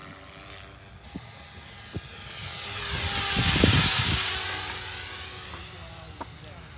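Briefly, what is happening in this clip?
Goosky RS4 electric RC helicopter flying circuits: a steady rotor-and-motor whine that bends up and down in pitch as it passes back and forth.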